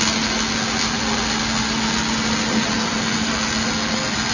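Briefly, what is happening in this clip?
Welding arc of an automatic water heater tank welding machine, crackling and hissing steadily as it welds a seam around the turning tank.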